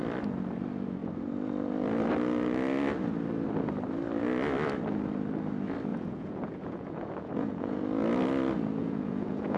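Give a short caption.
Dirt bike engine ridden hard, its revs rising and falling with the throttle.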